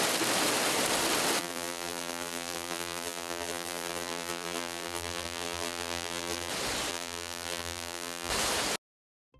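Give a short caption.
Heavy rain mixed with hail pelting the bonnet of a vehicle and the ground: a dense, steady hiss of rain with many small ticks of hailstones.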